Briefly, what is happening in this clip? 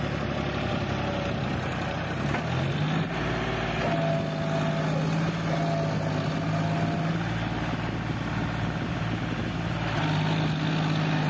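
A John Deere tractor's diesel engine working as it hauls a trolley loaded with mud through soft, dug-up ground, its pitch rising and falling several times as the throttle changes.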